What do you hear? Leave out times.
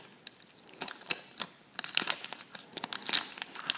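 Printed plastic wrapper being torn and peeled off a plastic surprise egg.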